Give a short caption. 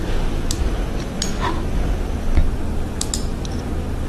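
Computer mouse clicks: scattered sharp clicks, several in quick pairs, over a faint low hum.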